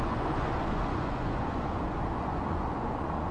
Berlin: Vermessungspunkt Friedelstraße / Maybachufer - Klangvermessung Kreuzkölln ::: 20.08.2010 ::: 01:25